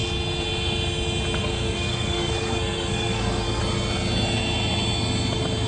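A vehicle's engine running steadily: a low rumble with a steady whine over it.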